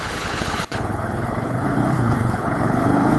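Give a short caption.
All-terrain vehicle (quad bike) engine running as it fords a river, over a steady wash of water noise, broken by a few abrupt cuts.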